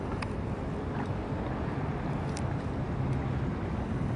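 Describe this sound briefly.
Steady low rumble of distant city traffic.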